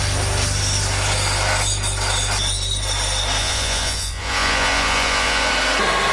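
Belt grinder running with its motor humming while a metal part is ground against the belt, a steady rasping hiss that eases briefly about three and a half seconds in.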